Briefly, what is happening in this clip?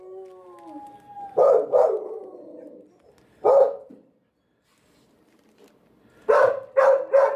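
Dogs barking in shelter kennels.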